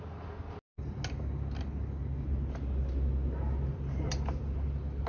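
Sharp, short clicks of hand work fitting an anode onto a boat's rudder shaft, about five spread over several seconds, over a steady low hum.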